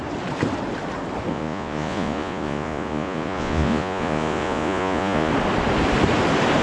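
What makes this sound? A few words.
river rapids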